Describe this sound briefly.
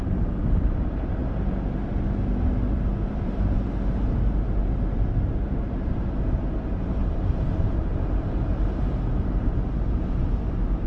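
Steady outdoor rumble with a low hum.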